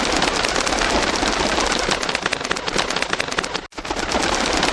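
A large flock of feral pigeons taking off, a dense clattering of wingbeats. It cuts out for an instant a little under four seconds in.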